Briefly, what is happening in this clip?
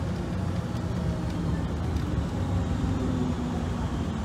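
Airport people-mover tram running and slowing to a stop, its motor whine falling in pitch as it brakes into the station, over a steady rumble.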